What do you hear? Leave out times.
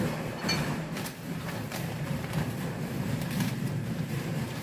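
Plastic pouch of seasoned seaweed flakes crinkling in irregular rustles as it is shaken and its top folded shut, over a steady low rumble of noise from outside.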